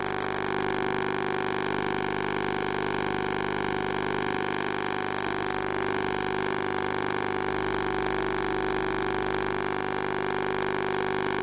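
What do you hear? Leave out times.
Steady electrical hum and buzz over a constant hiss, made of many fixed tones that hold at an even level without a break.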